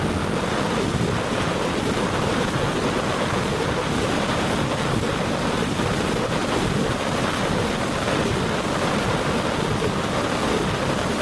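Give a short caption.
Loud, steady rush of wind over the onboard keychain camera's microphone on an RC glider in flight, with no clear motor tone standing out.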